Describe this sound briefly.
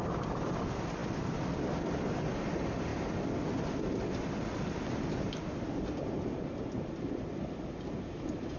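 Steady rain with rolling thunder.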